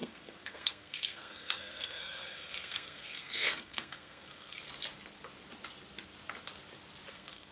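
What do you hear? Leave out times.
Close-up eating sounds of sticky, sauce-coated Korean fried chicken: wet chewing and lip smacks with the tearing of meat pulled from the bone by hand.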